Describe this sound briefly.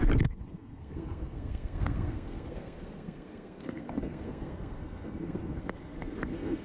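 Sea surf washing against the rocks, with wind buffeting the microphone.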